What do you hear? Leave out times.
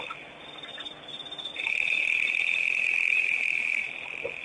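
Steady, high-pitched night chorus of frogs and insects.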